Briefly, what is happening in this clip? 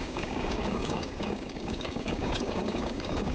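Mountain bike riding down a rough dirt trail: tyres rumbling over the ground and the bike rattling and clicking over bumps, with wind noise on the microphone.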